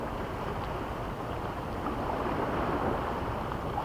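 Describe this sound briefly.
Steady wind rumbling on the microphone over the sea washing against rocks.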